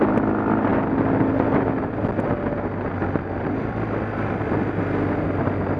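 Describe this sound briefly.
A motor vehicle's engine running under way, its pitch rising and falling as it speeds up and slows.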